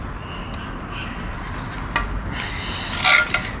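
Handling noise from a carbon-fibre hydrofoil wing being moved by hand: a faint click about two seconds in, then a short scraping rustle a little after three seconds, over low room noise.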